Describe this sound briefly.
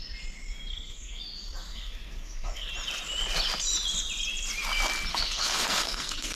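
Several birds singing in woodland, short whistled phrases overlapping throughout.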